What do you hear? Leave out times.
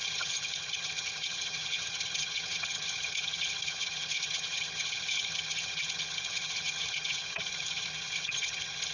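Underwater ambience: a dense, continuous crackle of small clicks over a steady low hum.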